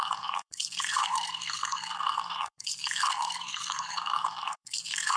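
Drinking from a plastic water bottle: faint wet gulping and glugging of liquid, repeating in stretches of about two seconds with brief silent breaks.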